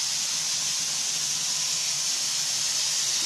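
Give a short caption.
DeVilbiss FLG5 gravity-feed compressed-air spray gun hissing steadily as it sprays a coat of primer.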